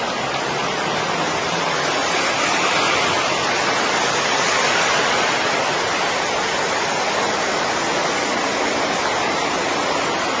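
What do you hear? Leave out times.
Stormwater gushing out of drain openings in a roadside wall and splashing across the flooded street, a steady rushing hiss.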